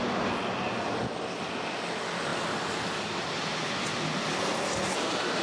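Waterfall rushing, a steady even noise of falling water, with a faint low engine hum underneath in places.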